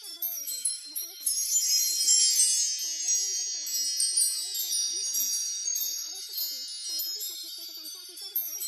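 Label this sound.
wind chime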